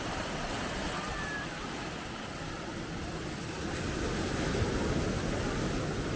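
Sea surf washing onto the shore, mixed with wind rumbling on the microphone; the surf swells a little about halfway through.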